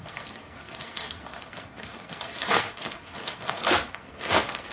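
Packaging crinkling and rustling as a mail-order package is opened by hand, with three louder crinkles in the second half.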